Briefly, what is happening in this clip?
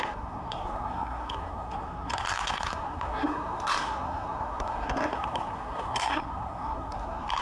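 Biting and chewing a dry, raw instant noodle block (科学麵 snack noodles).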